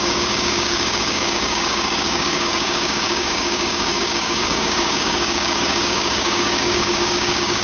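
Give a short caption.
Sawmill band saw machinery running steadily: a loud, constant engine-like drone with a few held tones and no breaks.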